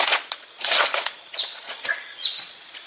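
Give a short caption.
Steady high-pitched drone of insects.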